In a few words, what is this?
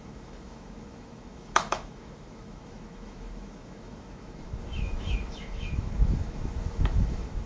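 bird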